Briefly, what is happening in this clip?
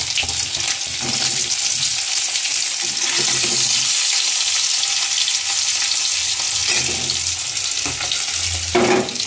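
Fish pieces sizzling as they shallow-fry in hot oil in a kadai, with a metal spatula scraping against the pan as the pieces are turned and lifted out.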